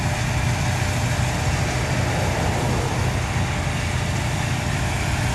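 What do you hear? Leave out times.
CLAAS combine harvester running steadily as it cuts wheat.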